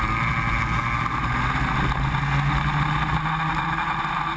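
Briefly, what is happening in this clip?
Comer cadet kart's two-stroke engine at racing speed, heard from onboard. Its pitch drops a few times as the kart slows for corners and climbs back up on the straights.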